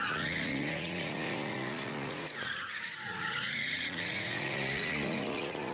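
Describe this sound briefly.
White Ford Mustang doing donuts, its rear tyres spinning and squealing on the asphalt. The engine revs up and down again and again, and a wavering tyre squeal runs over it throughout.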